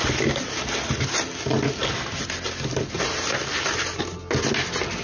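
Hands rummaging through starch-based packing peanuts in a small cardboard box: irregular rustling and crinkling, with a few sharp clicks as small wrapped paint pans are picked out.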